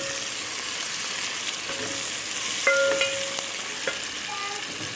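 Sliced onions sizzling in hot oil in a steel pot as they are stirred with a wooden spoon, frying toward golden brown. A few short ringing clinks come with the stirring, the loudest about three seconds in.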